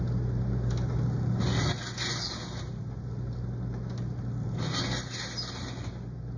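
Belsaw saw filing machine taking two file strokes across the teeth of an old hand saw, a rasping stroke about one and a half seconds in and another about four and a half seconds in, while it is cycled to check that the pawl feeds the saw forward and the file lands in the gullet. A steady low hum runs underneath.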